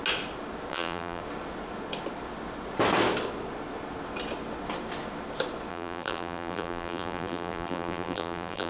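Hand tools clicking and knocking against the metal parts of a two-stroke golf cart engine being taken apart, with a louder clatter about two and a half seconds in and small ticks after it.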